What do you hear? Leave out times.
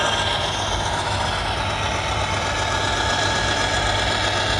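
Sound decoder in an Atlas Dash 8-40CW model diesel locomotive playing a diesel engine running steadily through the model's small speaker as it runs along the track.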